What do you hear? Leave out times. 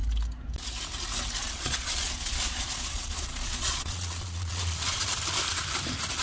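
Disposable plastic gloves crinkling and a bamboo mat rustling as gimbap is rolled by hand.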